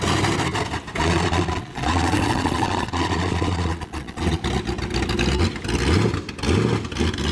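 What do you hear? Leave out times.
Lifted Jeep Willys mud truck's engine running as the truck drives off, its revs rising and falling several times as the throttle is worked.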